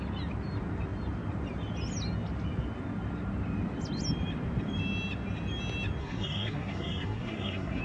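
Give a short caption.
Gulls calling.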